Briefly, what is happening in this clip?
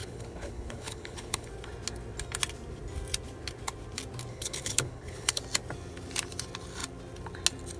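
Washi tape being pulled off its roll, torn and handled in the fingers.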